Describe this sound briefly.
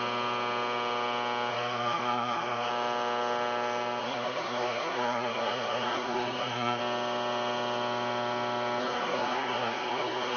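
Shop Fox molder running steadily with a loud, unchanging whine of many tones as its cutterhead mills a profile into a circular wood blank that is turned slowly under it.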